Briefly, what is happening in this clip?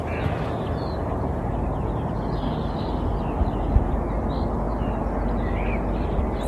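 Small birds chirping on and off over a low, steady outdoor background rumble.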